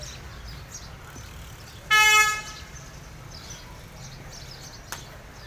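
A vehicle horn sounds once, a short steady toot of about half a second, over a steady low background rumble. A single sharp click comes about five seconds in.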